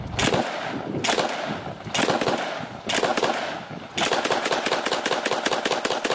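AA-12 fully automatic 12-gauge shotgun firing: four single shots about a second apart, then, about three and a half seconds in, a sustained full-auto burst of about a dozen shots at roughly five a second. The single shots come from trigger control alone, since the gun has no select-fire switch.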